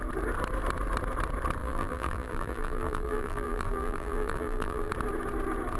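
Loud, steady engine-like rumble with a slowly wavering drone and many small clicks, most likely an off-road vehicle's engine running as the camera moves slowly with it.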